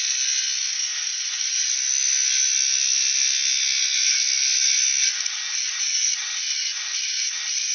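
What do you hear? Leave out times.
Turning gouge cutting a dry walnut blank spinning on a wood lathe, a steady noise of wood being sheared off as the blank is roughed round.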